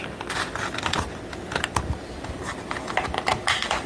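Irregular light plastic clicks and taps from a small folding drone being handled, its arms and propellers moved in the hand. The loudest click comes a little before the end.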